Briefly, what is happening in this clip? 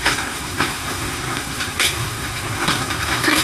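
Light clicks and a few sharp plastic snaps as a doll box's packaging tabs and ties are pried and pulled out with pliers.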